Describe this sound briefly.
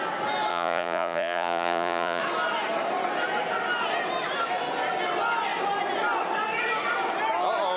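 Crowd noise in a large gymnasium: many people talking and calling out at once, with a few sharp thuds scattered through.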